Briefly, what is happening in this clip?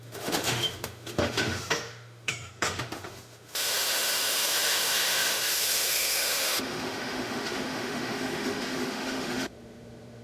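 A handheld power tool running in two long bursts, after several knocks and clatters of metal tools.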